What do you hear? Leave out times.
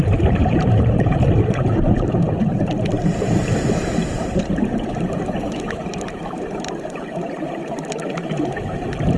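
Scuba diver breathing through a regulator, heard underwater.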